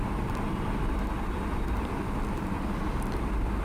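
Steady background noise with a low, even hum, and no distinct sound events.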